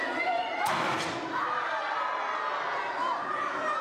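A single thump just under a second in, among a crowd of children shouting and cheering with rising and falling voices.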